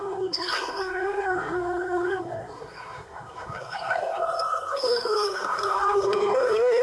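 Wolves howling in chorus: one long howl sliding slowly down in pitch, joined about three and a half seconds in by a higher howl and near the end by a third, the chorus growing louder toward the end.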